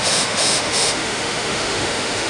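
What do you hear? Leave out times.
Aerosol can of flat black spray paint.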